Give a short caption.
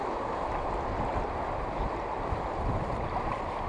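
River current rushing and lapping right at the microphone, which sits at the water's surface, a steady wash of water noise.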